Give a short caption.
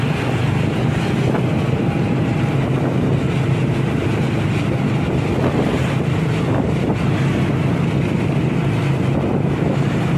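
Steady engine hum and road noise of driving behind a truck on the road, with wind rushing over the microphone.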